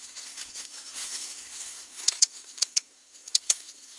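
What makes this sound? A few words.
footsteps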